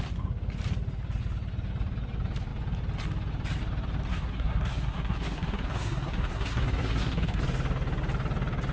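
Diesel engine of a loaded Chiến Thắng light truck running close by at low speed, with a steady low pulsing throughout. Sharp snaps and cracks come at scattered moments over it.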